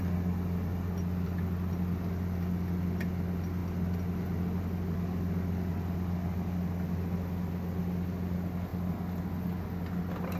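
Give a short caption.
Handheld angle grinder running with a steady motor hum.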